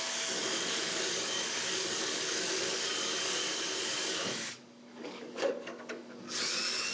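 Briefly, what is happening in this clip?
Cordless drill spinning a wire wheel brush against the rusty steel latch edge of a pickup tailgate, scrubbing the rust off.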